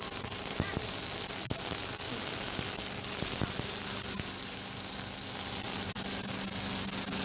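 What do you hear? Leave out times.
Mole crabs frying in oil on a flat griddle: a steady sizzle with a few scattered pops of spattering oil.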